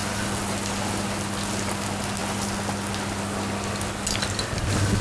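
Chicken breast frying on a flat griddle: a faint steady sizzle with small scattered crackles, and a sharp click about four seconds in.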